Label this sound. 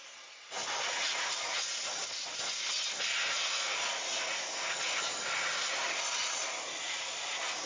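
aerosol spray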